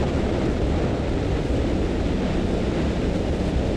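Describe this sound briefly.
Wind buffeting the microphone of a camera mounted on a moving vehicle, a steady loud rush with a faint engine hum beneath it.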